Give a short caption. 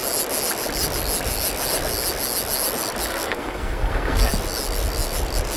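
Fast-flowing river water rushing in a steady wash.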